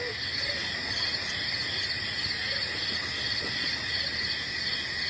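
Crickets chirping in a steady, rhythmic night chorus, faint and even.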